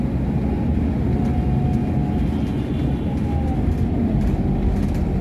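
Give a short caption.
Cabin sound of a moving Scania articulated bus: a steady engine and road rumble with a thin whine that rises slowly with speed and drops back several times.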